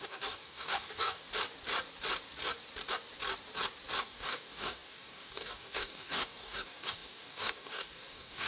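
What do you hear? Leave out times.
A lemon is rubbed up and down a metal grater to zest it.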